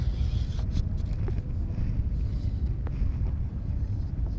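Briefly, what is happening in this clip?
Wind buffeting the microphone in a steady low rumble, with a few faint clicks.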